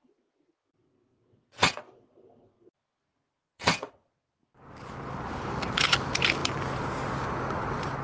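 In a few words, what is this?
air rifle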